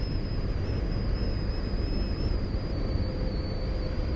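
KTM Duke 250 motorcycle being ridden, wind rushing over the microphone with the engine running, and a thin steady high whine on top.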